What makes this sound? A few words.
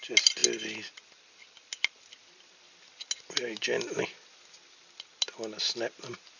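drill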